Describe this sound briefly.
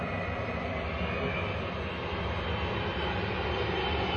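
Boeing C-17 Globemaster III's four turbofan jet engines running as it comes in low to land.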